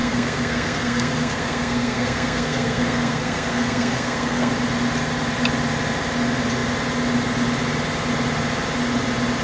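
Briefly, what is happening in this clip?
Steady mechanical hum of a running machine.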